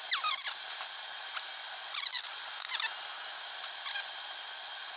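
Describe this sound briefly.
Scattered small clicks and light metallic taps as brass and aluminium parts of a model tractor and its engine are handled and fitted together by hand, over a steady faint hiss.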